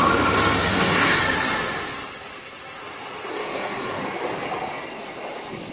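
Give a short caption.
Indian Pacific passenger train passing, led by NR-class and DL-class diesel-electric locomotives.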